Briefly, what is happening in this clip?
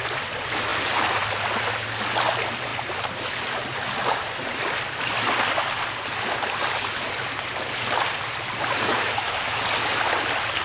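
A steady rush of running water outdoors, swelling louder now and then in irregular gusts.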